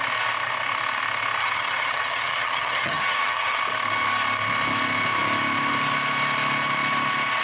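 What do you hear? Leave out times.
Milling machine cutting an aluminum block: a steady mechanical whine with several constant high tones, the spindle running under cut.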